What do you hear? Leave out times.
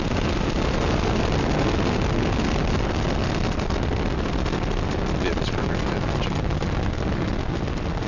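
Falcon 9 rocket's nine Merlin 1D engines at liftoff.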